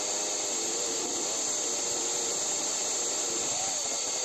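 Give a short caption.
Homemade electric chainsaw, a washing-machine motor run through a frequency inverter and driving a chainsaw chain, running at speed with a loud whine and chain hiss.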